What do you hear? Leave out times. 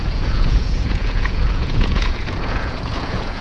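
Yeti SB150 mountain bike rolling fast down a dirt trail: a steady rush of wind on the microphone and tyre rumble, with scattered sharp knocks and rattles from the bike over the rough ground.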